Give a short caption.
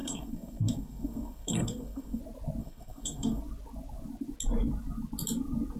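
Computer mouse clicking at irregular intervals, often in quick pairs or small clusters, over a faint low background hum.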